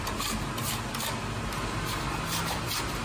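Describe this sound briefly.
A metal dough scraper scraping sticky bread dough off the sides of a large steel bowl in quick, repeated strokes.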